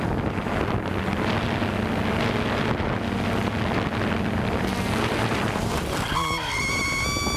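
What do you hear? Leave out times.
DJI Phantom 2 Vision+ quadcopter's motors and propellers running with a steady low hum under heavy wind rush.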